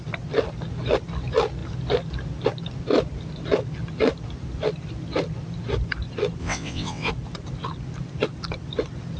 Sound effects > Human sounds and actions
Person eating and chewing food